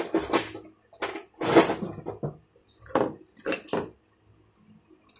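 Metal hand tools clinking and scraping on a workbench as they are picked up and set down, in about five short bursts over the first four seconds.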